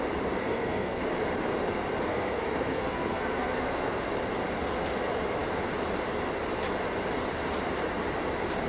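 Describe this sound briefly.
JR KiHa 40 diesel railcar running at a steady pace, heard inside the car: the N-DMF13HZI diesel engine's drone mixed with wheel-and-rail rumble.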